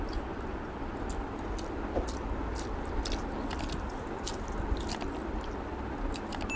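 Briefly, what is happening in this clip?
Close-miked chewing and mouth sounds of a man eating rice and egg curry with his hand: scattered wet smacks and small clicks over a steady background hiss.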